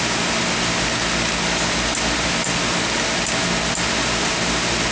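Computer mouse button clicking a few times, mostly in pairs about half a second apart, like a press and release, over a steady hum of computer fans.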